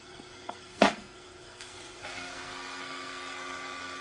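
Honeywell IQ Force gas monitor being pushed into its IQ Force dock: a light click at the start, then a sharp click about a second in as it seats. A little past two seconds a steady electrical hum sets in as the dock connects to the monitor.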